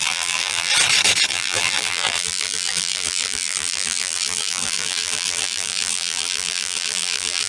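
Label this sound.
cloth rubbing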